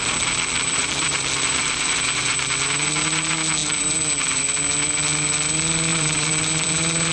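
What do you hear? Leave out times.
Electric motors and propellers of an FPV radio-controlled aircraft running in flight, heard from the onboard camera: a whirring whose pitch rises and falls with the throttle over a steady rush of wind noise, with a thin steady high whine throughout.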